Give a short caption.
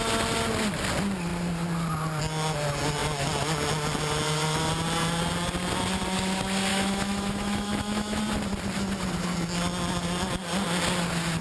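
Two-stroke racing kart engine running at high revs.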